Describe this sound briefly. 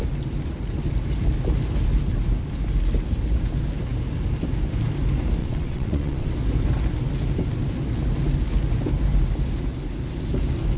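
A car driving on a rain-soaked road, heard from inside the cabin: a steady low rumble of road and engine noise.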